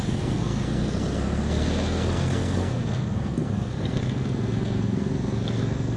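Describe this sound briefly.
Honda Scoopy 110cc scooter's single-cylinder four-stroke engine running while ridden in traffic, its pitch rising and falling with the throttle, over steady road noise.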